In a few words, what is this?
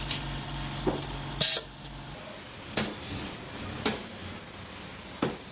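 machine motor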